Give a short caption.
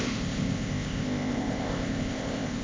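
Subaru Impreza's flat-four boxer engine running at speed under load, with wind and road noise on the bumper-mounted camera.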